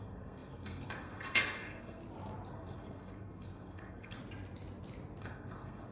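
Scattered faint clicks and ticks over a low steady hum, with one sharp, loud click or knock about a second in.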